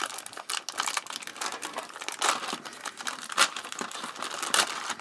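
Clear plastic parts bag crinkling and rustling as it is handled and pulled open, with a run of irregular crackles and a few sharper ones, the loudest about three and a half seconds in.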